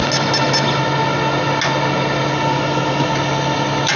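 Laser engraving machine with a rotary chuck humming steadily at rest. Rapid, even ticking from the rotary axis stops about a second in, and two sharp single clicks follow, the second one louder, as the machine sets up to mark a ring.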